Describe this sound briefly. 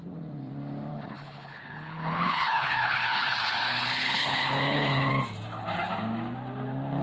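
A race car drifting through a corner, its engine revving up and down while the tyres squeal loudly.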